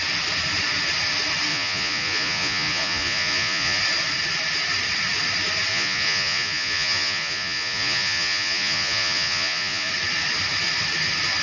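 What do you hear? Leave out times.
Large vertical band saw running and cutting through a wooden beam: a steady, high-pitched hiss that keeps on without a break.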